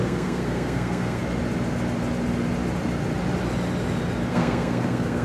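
Cemco 52-inch four-head planer sander line running, a steady machine hum with low steady tones. There is a brief louder noise about four and a half seconds in.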